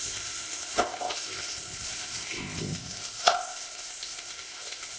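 Chicken pieces sizzling steadily as they shallow-fry in hot oil in a nonstick pan. Metal tongs click sharply against the pan twice, about a second in and again midway, as the pieces are turned.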